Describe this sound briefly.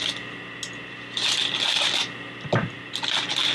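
Plastic packaging crinkling in several short bursts as it is handled.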